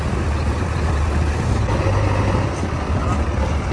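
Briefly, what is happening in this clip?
JCB 3DX backhoe loader's diesel engine running steadily as the machine drives with its front bucket raised.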